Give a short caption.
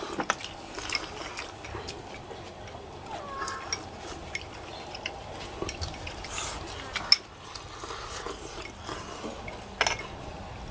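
People eating bowls of pho, slurping noodles and broth, with sharp clicks of chopsticks and bowls now and then.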